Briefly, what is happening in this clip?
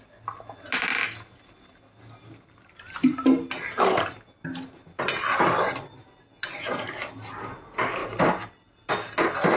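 Metal spatula stirring and scraping a chickpea curry in a metal kadai, in repeated separate strokes, as water is added to the gravy.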